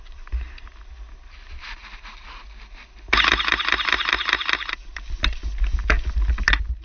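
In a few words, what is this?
camera shutter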